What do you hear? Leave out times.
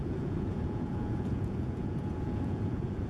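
Boeing 787-9 cabin noise during the climb just after takeoff: a steady, low engine and airflow rumble heard from inside the cabin.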